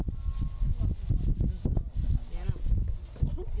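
Indistinct voices of people nearby over a steady low rumbling noise on the microphone, with a few short knocks.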